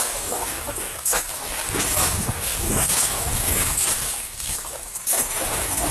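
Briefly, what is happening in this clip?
Pond water splashing as legs wade through it and a bamboo polo fish trap is repeatedly plunged in.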